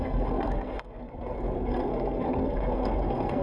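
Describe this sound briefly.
Mountain bike rolling over rough dirt singletrack: a steady rumble and rattle of the bike and its handlebar-mounted camera, with wind on the microphone. The noise drops out briefly a few times.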